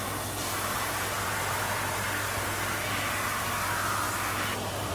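Handheld shower head running, a steady spray of water with no breaks.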